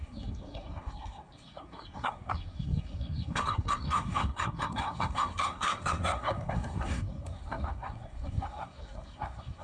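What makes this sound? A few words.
chicken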